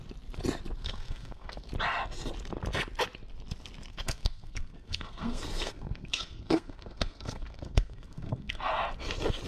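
Close-miked chewing and wet lip smacks as braised pork is eaten off the bone, with many sharp wet clicks throughout.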